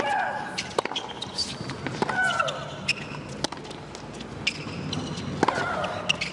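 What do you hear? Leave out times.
Tennis rally on a hard court: repeated sharp pops of the racket striking the ball.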